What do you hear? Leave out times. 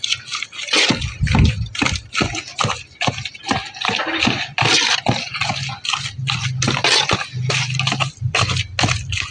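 Irregular clicks, knocks and clinks of masonry work, stone pieces and tools handled and tapped during natural-stone cladding.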